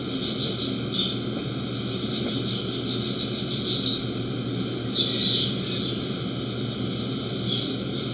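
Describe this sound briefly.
Steady low hum and hiss of background noise.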